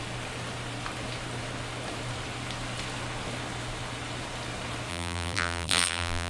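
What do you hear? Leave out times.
Light clinks and scrapes of a metal fork and spoon against bread and a jar as minced garlic is dabbed onto buttered bread.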